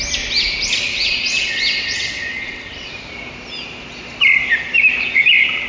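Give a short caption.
Small birds chirping and twittering in a steady chorus of short, high calls.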